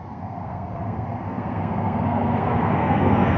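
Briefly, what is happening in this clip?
A road vehicle driving past.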